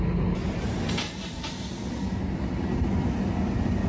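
Heavy diesel garbage truck running with a steady low rumble, and a short hiss about a second in.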